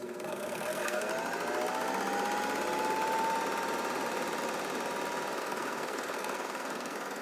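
Film projector switched on with a click, its motor whine rising in pitch as it comes up to speed over a few seconds, then running steadily with the rapid clatter of the film mechanism.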